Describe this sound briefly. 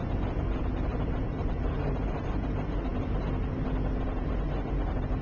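Steady rumble of a car's engine and tyres on the road, heard from inside the cabin while driving.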